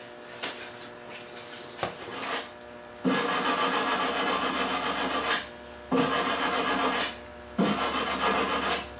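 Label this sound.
glass cutter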